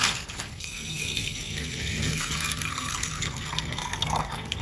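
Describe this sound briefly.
Water from a kitchen tap running and splashing into a glass container of dried mung beans to soak them, in a few separate takes, with some clatter of beans and glass.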